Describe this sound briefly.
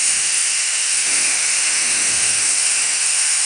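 High-pressure foam lance spraying snow foam onto a van.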